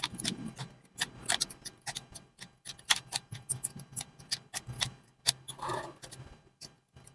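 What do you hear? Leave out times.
Scissors snipping a dry-cell battery's zinc casing into small pieces.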